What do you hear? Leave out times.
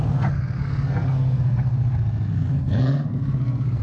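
Motorcycle engine running steadily at road speed.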